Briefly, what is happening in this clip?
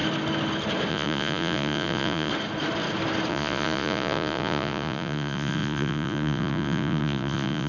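John Deere 8500i forage harvester working through standing maize: a steady, loud machine hum with several held tones from the engine and cutting and chopping drive.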